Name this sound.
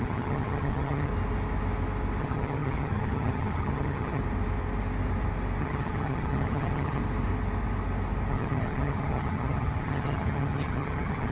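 crane engine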